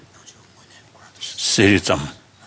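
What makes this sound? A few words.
speech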